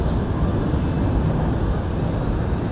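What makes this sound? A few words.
boat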